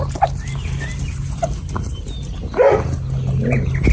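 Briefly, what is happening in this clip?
A dog barking a few short times, mostly in quick pairs, among chickens clucking softly as they forage. A low steady hum runs underneath.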